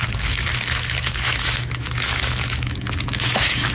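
Clear plastic bags crinkling as they are handled: small bags of diamond-painting drills rubbed against a canvas wrapped in plastic film, in an irregular rustle that eases off midway and picks up again near the end.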